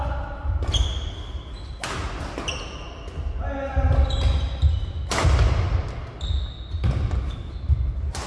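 Badminton rally: rackets sharply striking the shuttlecock several times, the hardest hit about five seconds in, with court shoes squeaking on the floor. The sounds echo in a large sports hall.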